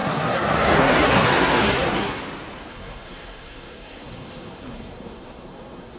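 A rushing hiss like surf washing in: it swells to a peak about one and a half seconds in, falls away to a steady lower wash, and swells again at the very end.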